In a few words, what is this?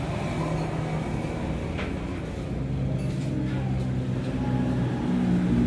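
vehicle engine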